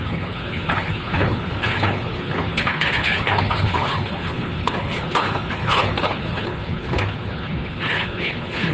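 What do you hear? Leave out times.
Metal knocks and scrapes at irregular moments as a round electric hotplate is handled and set into a stainless steel stove top, over a steady low hum.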